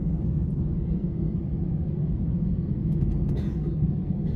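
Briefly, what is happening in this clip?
Steady low rumble and hum inside an Airbus A320 cabin as the airliner taxis to its stand, its engines at idle.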